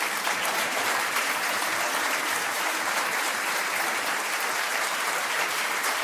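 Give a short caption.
Audience applauding.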